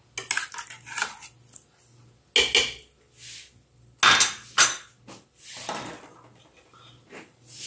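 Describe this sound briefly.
Metal spoon clinking and knocking against a slow-cooker crock and small bowls.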